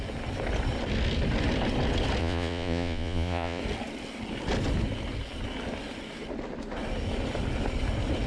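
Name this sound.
mountain bike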